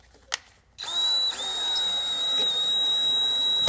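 Power drill, briefly triggered at the start, then running steadily from about a second in with a high whine. A couple of sharp clicks come near the end.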